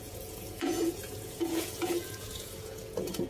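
A spatula stirring penne in sauce in a nonstick frying pan, with several sharp, irregular knocks and scrapes against the pan over a faint frying sizzle. Near the end, a couple of knocks as a glass lid is set on the pan.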